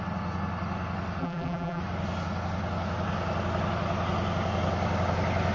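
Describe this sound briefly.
Amtrak diesel locomotive passing slowly with a short train.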